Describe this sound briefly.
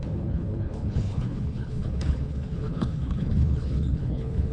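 High-speed tower lift car travelling down its shaft: a steady low rumble with rushing air, and scattered light clicks and knocks from the car.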